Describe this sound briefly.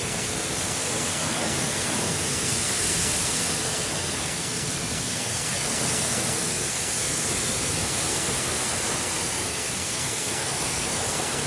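Pressure washer jet spraying a car wheel and tyre.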